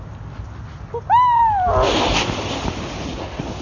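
A single high-pitched cry a little over a second in, rising and then falling in pitch over about half a second, followed by a short burst of hissing noise.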